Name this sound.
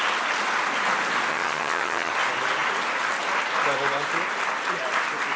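applause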